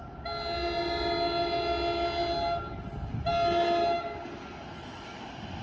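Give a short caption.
NJ Transit train's locomotive air horn, a multi-note chime, blowing long, long, short, long: the standard grade-crossing warning signal.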